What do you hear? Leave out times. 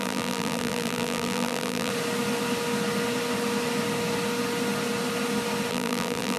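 Gabbiani panel saw running steadily: a constant machine drone with a steady hum.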